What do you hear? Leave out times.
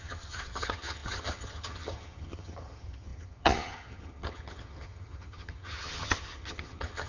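A sheet of graph paper being cut and handled, with irregular snips, tearing and crinkling rustles.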